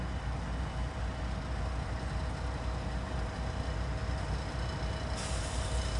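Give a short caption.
BNSF diesel locomotive pushing a Jordan snow spreader slowly toward the listener, its low engine rumble steady and growing gradually louder.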